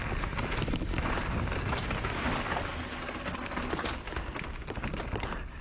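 Mountain bike going down a rocky downhill trail: tyres rolling and crunching over rock and dirt, with the bike clattering in quick irregular clicks and wind rushing on the microphone.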